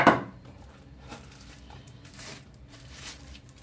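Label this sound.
packaging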